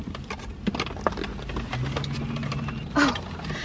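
A cardboard fast-food box being opened and the paper wrapper inside handled: scattered light crackles and taps.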